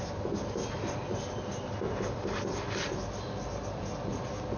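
Marker pen writing on a whiteboard: a quick run of short strokes as letters and figures are written.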